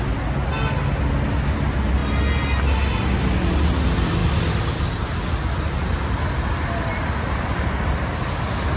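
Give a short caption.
Steady road traffic: cars passing with engine and tyre noise.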